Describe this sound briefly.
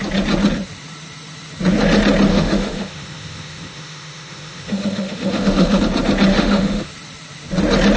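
Milling machine taking a facing cut across an aluminium block.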